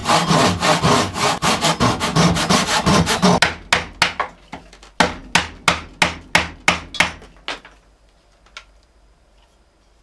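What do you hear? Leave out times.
Hand saw cutting across a wooden board.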